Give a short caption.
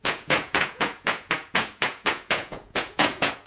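Bubble wrap popping under a small child's bare feet as he stamps and hops on it.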